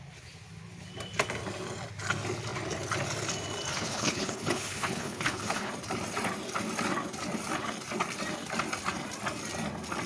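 Cow being milked by hand: streams of milk squirting into a bucket in a quick, steady rhythm, starting about a second in.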